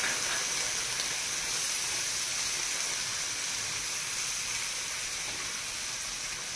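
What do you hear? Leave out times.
Chopped onion, tomato and whole-spice masala sizzling in a nonstick frying pan with a steady hiss, as the water just added boils off into steam.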